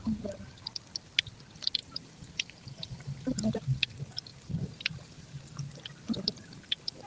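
Vegetable fritters deep-frying in hot oil in a wok: faint crackling with many short, scattered pops, and a few soft low knocks.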